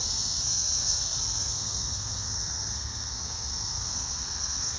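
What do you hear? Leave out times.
Brood X periodical cicadas in chorus: a steady high-pitched drone that swells louder and eases off in slow waves.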